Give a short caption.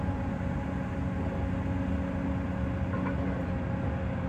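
Hyundai R360LC-7A excavator's diesel engine running steadily under working load as the machine tracks and lifts its boom.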